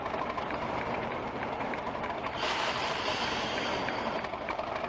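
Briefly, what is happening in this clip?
Class 37 diesel-electric locomotive's turbocharged V12 engine working hard as it hauls a short rake of coaches past.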